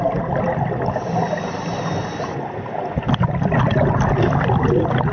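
Scuba diver breathing through a regulator underwater: a hissing inhale through the regulator about a second in, then a long stretch of gurgling exhaled bubbles, with the next inhale hiss starting near the end.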